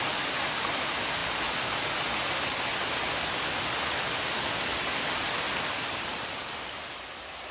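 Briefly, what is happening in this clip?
Waterfall: a steady rush of falling water.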